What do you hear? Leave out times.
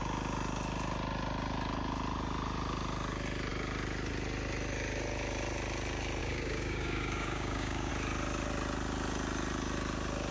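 Small engine of a walk-behind power tiller running steadily under load while its rotary tines dig through soil.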